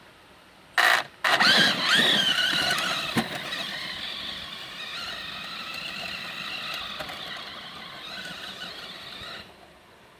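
Electric motor and drivetrain of an Arrma Kraton RC truck whining at full throttle. It starts suddenly about a second in, stutters once, then swoops up and down in pitch as it pulls away. It settles into a steady high whine that fades slightly as the truck drives off, and cuts off suddenly near the end.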